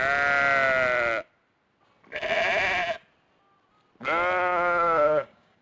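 Animal bleating: three drawn-out calls, each about a second long with short pauses between, the second one wavering, and a fourth starting near the end.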